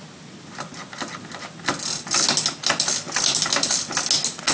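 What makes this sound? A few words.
roller shade chain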